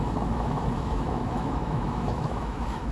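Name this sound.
car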